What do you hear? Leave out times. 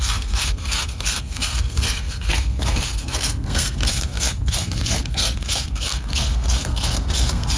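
Cardboard game cards being fanned out by hand through a thick deck.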